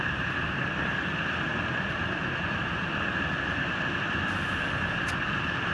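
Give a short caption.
Radial piston engines of a World War II B-24 Liberator and B-17 bomber running steadily on the ground, a loud, even drone.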